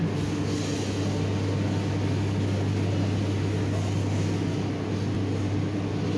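Steady low machine hum, with one sharp click just after the start.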